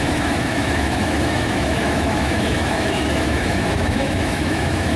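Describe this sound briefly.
Steady rumbling background noise.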